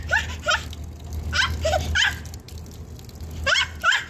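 Repeated high animal calls, each sliding sharply down in pitch, coming in groups of three about every two seconds, over the faint trickle of a running outdoor tap.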